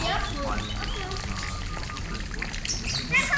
Sunday early afternoon, outside restaurant ambience, kids playing
(Sony PCM D50, DPA4060)